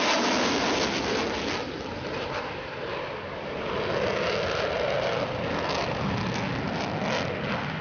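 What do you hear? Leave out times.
F-16C Fighting Falcon's jet engine during a flying display, loud and steady throughout.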